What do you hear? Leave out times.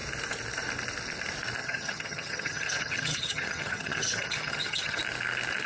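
ACTEON piezoelectric ultrasonic handpiece with a Perfect Margin tip running along the margins of crown-prepared front teeth: a steady high whine with hissing water spray.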